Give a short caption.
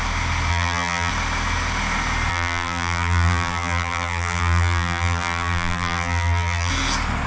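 Cummins 6BT inline-six diesel of an old Oshkosh plow truck running as the truck moves slowly forward.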